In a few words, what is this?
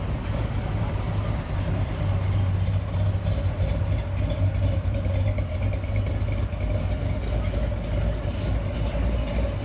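car engine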